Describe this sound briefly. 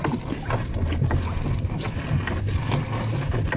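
Small wooden fishing boat at sea: scattered knocks and taps against the hull over a steady low rumble.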